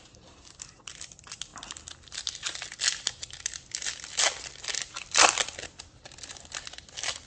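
Foil wrapper of a Topps Chrome trading card pack crinkling and tearing as it is opened by hand, in irregular crackles, the loudest about five and a half seconds in.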